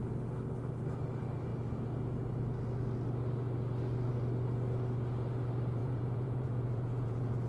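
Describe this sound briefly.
Steady low drone of a passing warship's machinery, the Bremen-class frigate FGS Lübeck (F214), heard across the water.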